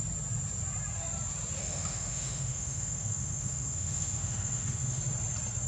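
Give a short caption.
Outdoor forest ambience: a continuous high-pitched insect drone over a steady low rumble, with a few faint clicks and snaps.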